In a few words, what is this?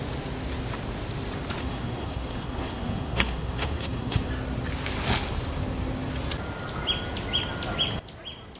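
pouring soil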